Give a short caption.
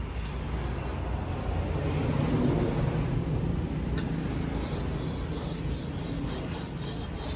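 Steady low rumble of street-stall surroundings.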